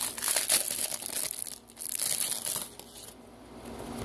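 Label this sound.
cardboard box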